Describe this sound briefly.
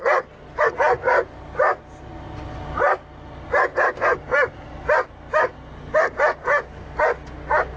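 A female dog shut in an airline travel crate barks over and over in quick runs of sharp barks. She is unhappy after 10 to 12 hours in the crate.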